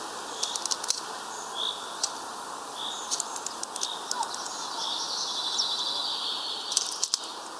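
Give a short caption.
Small songbirds at a feeder.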